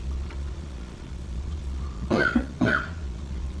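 A person coughs twice, about half a second apart, a little past halfway through, over a steady low hum.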